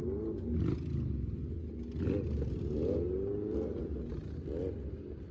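Motorcycle engines revving again and again over a steady low rumble, each rev rising and falling in pitch.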